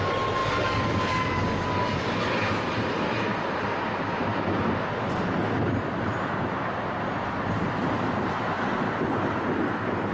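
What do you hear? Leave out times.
Airbus A310 airliner passing low overhead on final approach.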